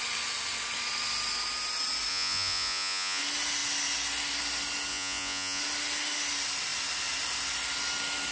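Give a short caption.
Electric power drill running steadily while its twist bit drills out the rivet holding a die-cast toy truck's baseplate, the motor's whine creeping slowly higher in pitch.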